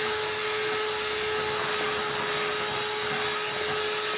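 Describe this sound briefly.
Electric hand mixer running at one steady speed, its beaters whipping cream cheese with powdered sugar and whipping cream in a glass bowl into a frosting base. The motor holds a steady whine at one pitch under the whirr of the beaters.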